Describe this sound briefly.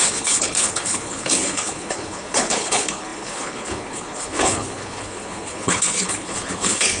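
Scattered clicks and clinks of steel kitchen containers and utensils being handled, including the lid of a stainless steel spice box being taken off.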